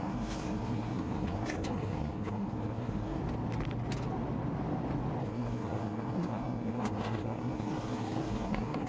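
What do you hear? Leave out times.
Steady running noise of a car inside its cabin, with scattered small clicks and knocks.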